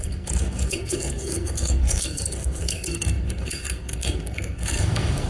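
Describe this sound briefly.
Metal tools scraping and chipping crusted rust off a corroded iron tool.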